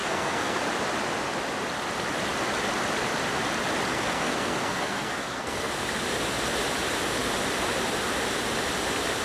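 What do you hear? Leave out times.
Loud, steady rush of a fast stream, swollen by a week of heavy rain, pouring over rocks and a small waterfall.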